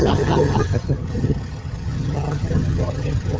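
A man laughing over low wind rumble on the microphone of a moving bicycle. About half a second in, the sound cuts to quieter faint voices over a steady low rumble.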